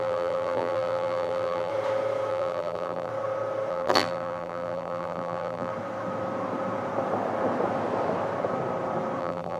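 Steady mechanical hum, with one sharp knock about four seconds in.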